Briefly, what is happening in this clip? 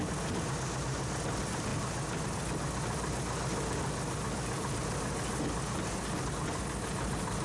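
Piper Super Cub's engine, heard from inside the cockpit, running at low power on the final approach and through the rollout on a sand beach.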